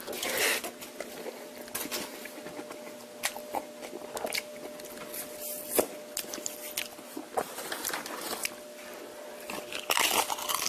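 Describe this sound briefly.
Close-miked eating: irregular bites, crunching and chewing of Chipotle food, with a faint steady hum underneath.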